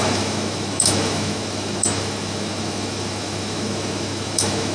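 Three quiet computer mouse clicks, well spaced, over a faint room hiss.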